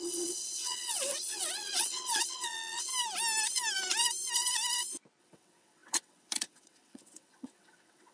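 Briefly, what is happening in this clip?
A small pen-style rotary tool whines at high speed as its bit drills into the side of a small wooden box, the pitch dipping again and again as the bit bites and recovering as it eases off.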